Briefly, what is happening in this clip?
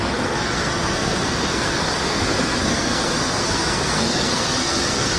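Steady outdoor city ambience: an even wash of noise without distinct events, with faint voices of passers-by now and then.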